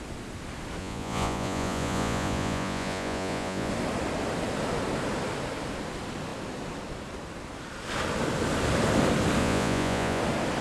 Sound of the waves, Circular stone coast
Zoom H6 XY + Rode NT4
5 September, 14:18